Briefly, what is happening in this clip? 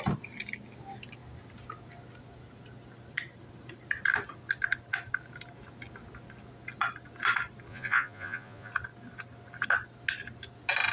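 Irregular small clicks, taps and scrapes of hard plastic parts of a TrackMaster toy train truck being handled and unscrewed with a small screwdriver.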